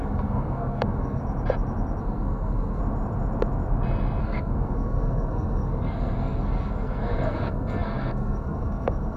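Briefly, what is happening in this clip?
Steady road and engine noise of a car driving, heard inside its cabin, with scattered light ticks and clicks.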